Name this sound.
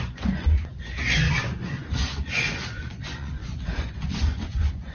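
shadowboxing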